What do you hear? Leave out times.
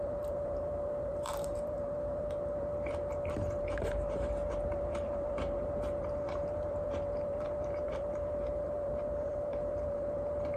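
Raw okra pods being bitten and chewed, with scattered crisp crunches.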